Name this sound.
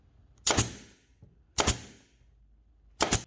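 nail gun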